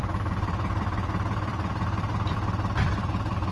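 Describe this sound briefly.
Tractor diesel engine idling steadily.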